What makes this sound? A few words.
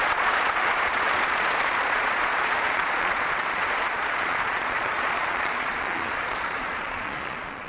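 crowd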